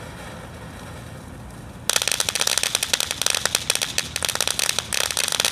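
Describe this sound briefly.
Consumer ground fountain firework spraying sparks.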